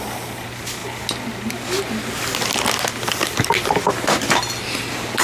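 Close rustling and crinkling with sharp clicks, beginning about two and a half seconds in after a quiet start: clothing and hands moving against the camera and its microphone.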